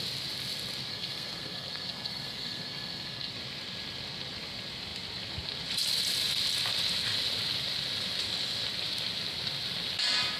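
Battered bread slices deep-frying in hot oil in a steel kadhai, a steady sizzle that surges about five and a half seconds in as another batter-coated slice goes into the oil, then slowly eases. A short, sharp burst near the end is the loudest sound.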